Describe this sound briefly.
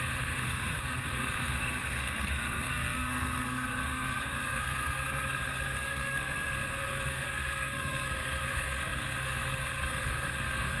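Vehicle engine running steadily, loud and unbroken.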